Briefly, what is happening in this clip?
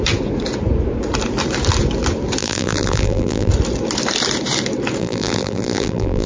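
Small plastic bags of metal jewelry findings (bead caps) being handled and sorted, with irregular crinkling and small clicks over a steady low background hum.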